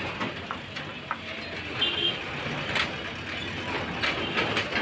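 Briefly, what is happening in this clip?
Road traffic running steadily, trucks and motorbikes on a dusty road, with scattered small knocks and rattles.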